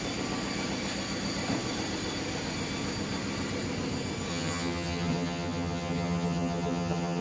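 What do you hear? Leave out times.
A frame saw machine running and cutting pine square timber, its reciprocating blade frame making a fast, steady mechanical clatter.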